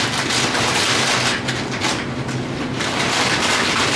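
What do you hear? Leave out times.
Tibetan Terrier puppy scrambling about inside a fabric play tunnel.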